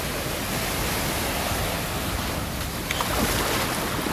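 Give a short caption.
Steady rush of small waves breaking and washing in the shallows.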